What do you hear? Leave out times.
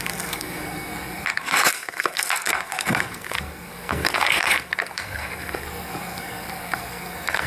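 Plastic bag of Birds Eye Steamfresh frozen green beans crinkling as it is handled and turned over, in four separate bouts of rustling.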